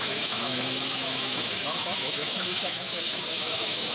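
Fried rice sizzling steadily on a hot teppanyaki griddle as it is turned with spatulas.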